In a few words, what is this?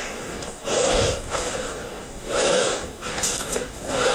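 breathing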